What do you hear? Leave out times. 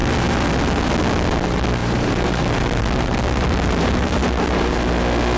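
FPV racing quadcopter's brushless motors and propellers buzzing loud and distorted through the onboard microphone, the pitch stepping and gliding up and down with the throttle.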